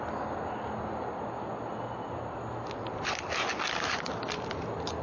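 Short burst of sharp crackling clicks about two and a half seconds in, lasting a little over a second, over a steady background hiss.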